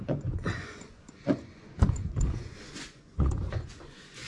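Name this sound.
transaxle parts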